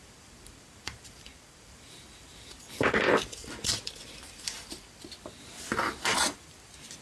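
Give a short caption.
Small clicks and scrapes of a plastic car hazard light switch housing being prised apart at its clips with a knife blade.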